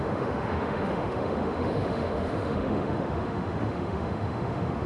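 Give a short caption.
Rushing river water running steadily over shallow riffles and rocks.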